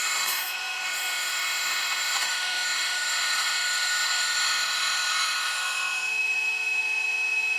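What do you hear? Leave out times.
Milling machine's router spindle running at speed with a steady high whine while its straight bit cuts into a wooden block.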